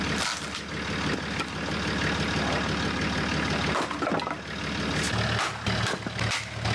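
Several sharp chops of a Fiskars X21 splitting axe striking and splitting firewood rounds on a chopping block, over the steady idle of a vehicle engine.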